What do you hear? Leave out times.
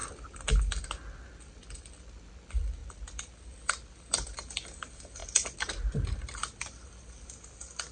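Fingernails picking at and peeling the clear plastic seal sticker off rolls of washi tape: faint, scattered small clicks and crinkles.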